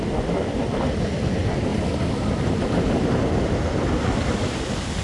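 Steady rushing of stormy wind and rough water, with wind buffeting the microphone.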